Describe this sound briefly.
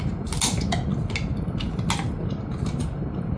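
Jindo-mix dog gnawing a rib bone: irregular sharp clicks and cracks of teeth on bone.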